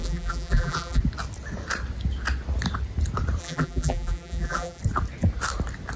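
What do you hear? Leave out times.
Chihuahua–pinscher mix puppy gnawing on a stick of dry beef.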